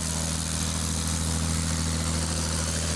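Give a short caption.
Single-engine light aircraft taxiing past at low power, its piston engine and propeller making a loud, steady low drone.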